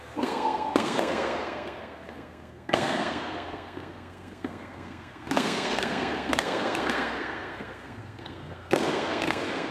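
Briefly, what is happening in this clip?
Cadet drill team's boots stamping and striking the hangar floor in unison: about a dozen sharp cracks, some in quick pairs, each ringing on in the long echo of the large hangar.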